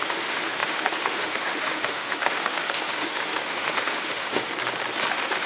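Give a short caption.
Light rain pattering steadily, with many small irregular drips and ticks.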